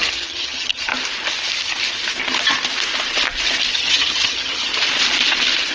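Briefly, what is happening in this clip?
Mountain bike tyres rolling over dry fallen leaves on forest singletrack.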